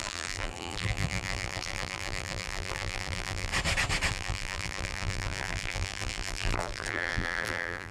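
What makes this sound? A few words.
sandpaper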